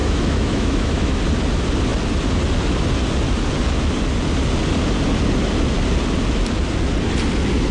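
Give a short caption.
Steady, loud rushing of a spillway waterfall, with wind rumbling on the microphone.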